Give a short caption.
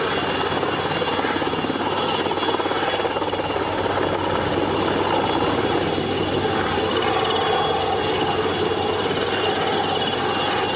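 Helicopter holding its position overhead while it lowers a netting panel on a long line, running steadily with a constant high whine over the rotor noise.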